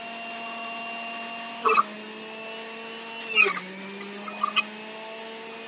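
Electric juicer motor running with a steady hum, with a few knocks as carrots are fed into it. About three and a half seconds in, after one knock, the motor's pitch drops slightly as it takes the load of a carrot.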